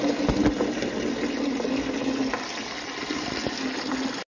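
Water from a hose nozzle running into a partly filled plastic bucket, a steady splashing fill. It cuts off suddenly near the end.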